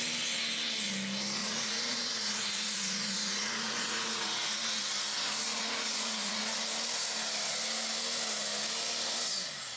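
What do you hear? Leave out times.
A John Deere 4960 Limited Pro Stock pulling tractor's turbocharged diesel engine running at full throttle through a pull.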